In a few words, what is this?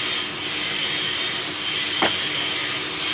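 machine noise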